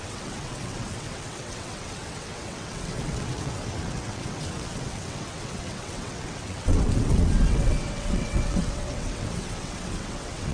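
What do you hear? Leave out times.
Steady rain with two rolls of thunder.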